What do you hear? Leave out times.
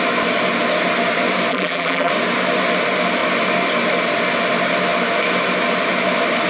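Steady mechanical hum in the kitchen.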